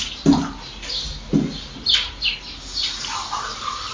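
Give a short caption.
Metal spoons clinking and scraping in small porcelain bowls, with the wet mouth sounds of eating stewed fruit in syrup: an irregular string of short clicks and smacks.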